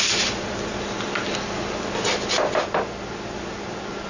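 Aluminium foil crinkling as it is set aside, fading out within the first half second, then a few short scrapes and taps of a spatula on an electric griddle's nonstick plate about two to three seconds in, under a faint steady hum.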